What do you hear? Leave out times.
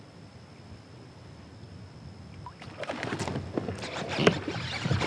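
Kayak paddle strokes in calm water: the blades dipping and splashing.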